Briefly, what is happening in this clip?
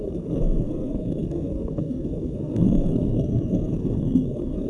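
Muffled underwater water noise picked up by a camera beneath the surface.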